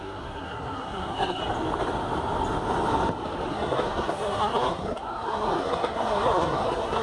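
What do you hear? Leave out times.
Electric-locomotive-hauled express train passing close by at speed.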